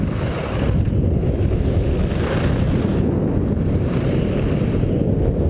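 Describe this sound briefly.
Wind buffeting the microphone of a skier's camera during a fast descent on a groomed piste, a steady loud rumble, with surges of hiss from the skis carving turns on the packed snow.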